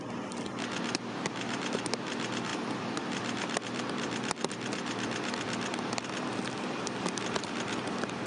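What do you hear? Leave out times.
Boeing 737-800 jet engines at takeoff thrust as the airliner lifts off and climbs away: a steady rumbling roar full of crackle.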